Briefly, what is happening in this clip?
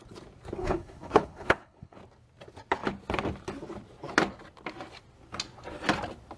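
Plastic radiator fan shroud being worked up and out of a tight fit in the engine bay.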